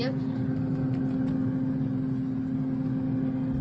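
Air fryer running while it cooks, its fan giving a steady hum with one strong tone over a low rumble.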